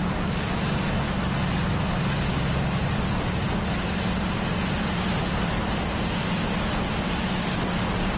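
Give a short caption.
Khlong Saen Saep canal boat's diesel engine running with a loud, steady low drone, heard from on board.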